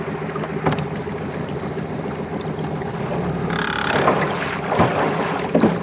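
Small outboard motor idling in gear for dead-slow trolling, a steady low hum. About two-thirds of the way in there is a brief hiss.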